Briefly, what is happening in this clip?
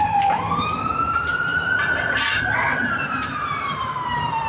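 A siren wailing: one tone that climbs quickly.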